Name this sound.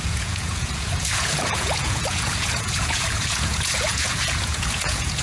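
water splashing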